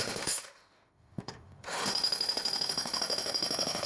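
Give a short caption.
Bosch Brute electric breaker hammer pounding through a concrete sidewalk with its chisel bit: a fast, steady hammering.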